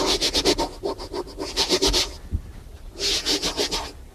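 A hand rubbing over the carpet covering of a subwoofer box: a run of quick scratchy strokes lasting nearly three seconds, then a second, shorter burst about a second later.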